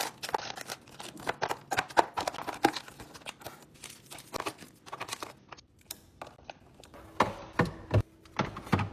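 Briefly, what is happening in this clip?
Hands handling groceries and kitchen containers: packaging crinkling and tearing, with clicks and knocks of plastic and glass containers set down and opened. It comes in short bursts broken by abrupt cuts.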